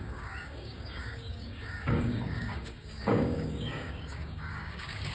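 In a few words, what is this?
crow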